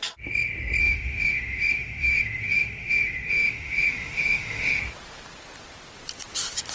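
An insect chirping in steady pulses, about two to three a second, for roughly five seconds, over a low rumble; faint clicks follow near the end.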